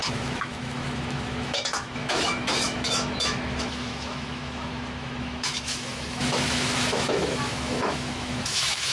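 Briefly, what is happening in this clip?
Fried rice sizzling in a hot wok while a metal ladle repeatedly clacks and scrapes against the wok as the rice is stirred and tossed.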